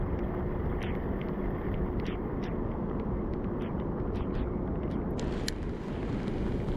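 Wind rumbling on the camera's microphone in the rain, with scattered small taps of raindrops and a faint steady hum underneath.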